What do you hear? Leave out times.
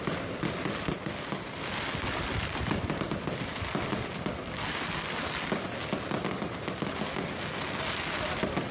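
Aerial fireworks display: a dense, unbroken barrage of shell bursts, sharp bangs coming in quick clusters over a constant noisy bed of smaller pops.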